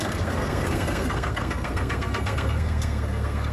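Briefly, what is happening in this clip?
Diesel engine of an Ingersoll Rand portable air compressor started on its electric starter from cold, without glow plugs.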